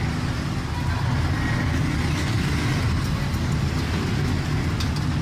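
Steady low background rumble, with a few faint clicks about four and a half seconds in.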